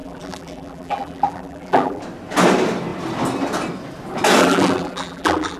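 Busy restaurant kitchen clatter: a sharp knock about one and a half seconds in, then several loud rushing, scraping noises, the loudest near the end.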